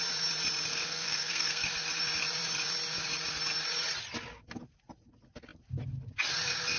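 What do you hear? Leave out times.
Electric angle grinder with a cutting disc cutting through a steel flat bar held in a vise.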